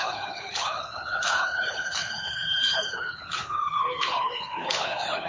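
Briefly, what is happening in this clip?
Police siren on a slow wail: the pitch climbs.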